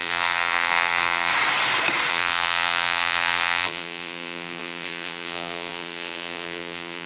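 Oil sizzling on a hot dosa tawa as it is greased with a halved onion and pesarattu batter is spread over it. The sizzle is loud for a few seconds, then cuts off abruptly about four seconds in, leaving a faint steady hiss.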